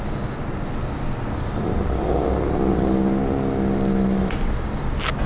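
Two sharp snips of pet nail clippers cutting a cat's claws, about a second apart near the end, over a low steady hum. A steady low-pitched drone runs for about two and a half seconds in the middle.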